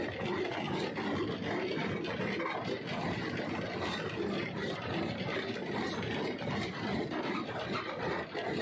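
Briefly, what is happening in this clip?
Rock crusher running with rock going through it: a continuous clatter and grinding of stone, full of small knocks.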